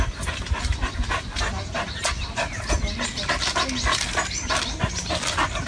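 A dog panting in quick, short breaths.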